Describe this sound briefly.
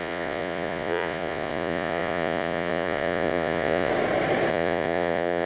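Road traffic noise heard from a motorcycle following a bus at low speed, with engines running.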